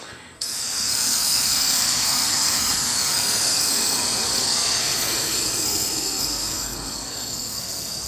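Esky Honey Bee King 2 electric RC helicopter in flight: a steady high whine of motor and gears over the hiss of the spinning rotor, starting suddenly about half a second in and easing off about six and a half seconds in as it climbs away.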